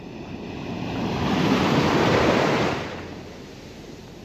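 Sea water washing with a steady rush, and one wave's wash swelling about a second in and dying away about three seconds in.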